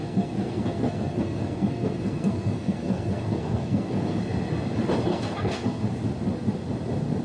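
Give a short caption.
Cabin of a Nishitetsu 2000 series electric train car running: a steady rumble with the wheels clattering over rail joints.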